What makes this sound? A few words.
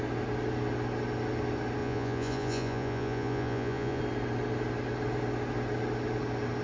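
machine hum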